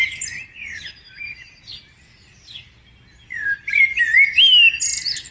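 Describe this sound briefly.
Songbird nestlings begging.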